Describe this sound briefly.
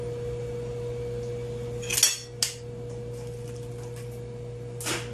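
A metal spoon clinks and scrapes against a ceramic soup bowl in short, scattered knocks as soup is ladled in and stirred.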